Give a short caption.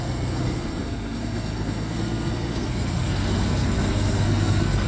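Toyota FJ62 Land Cruiser's 3F-E inline-six petrol engine running at low speed as the truck crawls up a gravel trail, growing steadily louder as it comes close.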